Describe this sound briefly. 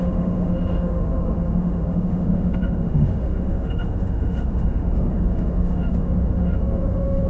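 Scania coach's diesel engine and road noise heard inside the cab, a steady drone as the coach descends a steep grade in third gear on engine braking, revs held in the tachometer's blue band.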